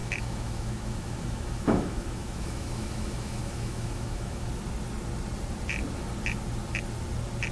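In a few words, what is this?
room tone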